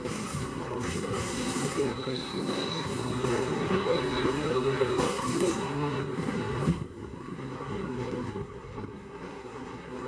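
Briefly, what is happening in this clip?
Loaded iron-ore gondola wagons rolling past close by: steady rumble of steel wheels on the rails, with irregular clatter and thin high-pitched wheel squeals that come and go.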